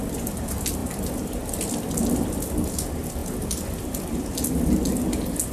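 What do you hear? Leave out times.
Steady rain during a thunderstorm, with close drops ticking on nearby surfaces.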